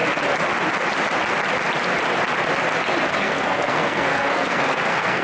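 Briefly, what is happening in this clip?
Concert-hall audience applauding steadily: a dense, even clapping that does not let up.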